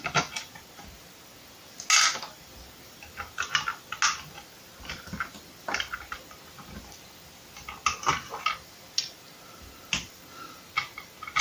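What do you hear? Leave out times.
Scattered small clicks and taps of short screws and 3D-printed plastic parts being handled and screwed together with a small screwdriver, with a few sharper clacks.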